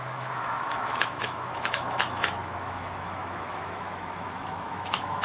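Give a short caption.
Marmot gnawing a crisp cracker.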